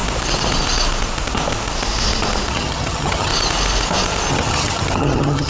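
Crackling rumble of handling and wind noise on a hand-held camera's microphone as it is carried on foot, with a few dull thumps about one and a half, four and five seconds in.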